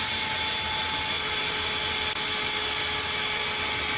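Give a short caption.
Handheld electric power tools running under load.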